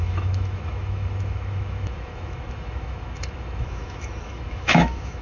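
A hand crimping tool squeezes a blue insulated terminal onto a bundle of ground wires, with one sharp click about four and a half seconds in.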